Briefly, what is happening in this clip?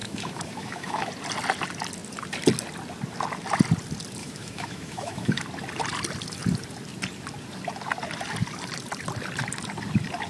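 Wooden canoe paddle dipping and pulling through calm water.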